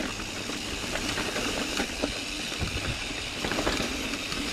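Mountain bike riding down a dirt trail: tyres rumbling over dirt and rocks and the bike rattling with frequent small knocks over bumps, with wind noise on the action camera's microphone.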